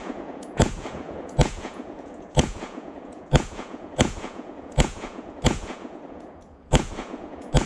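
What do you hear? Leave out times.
Springfield Armory Prodigy 9mm pistol firing 115-grain FMJ.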